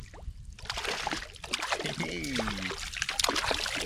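Water splashing and sloshing as hooked mackerel thrash at the surface beside a kayak while being reeled in on feathers, with a run of short sharp splashes and knocks. The splashing starts about a second in.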